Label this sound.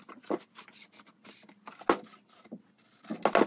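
nail gun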